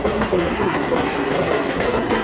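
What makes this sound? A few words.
steam train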